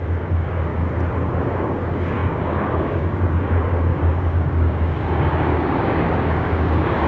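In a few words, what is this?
aircraft engine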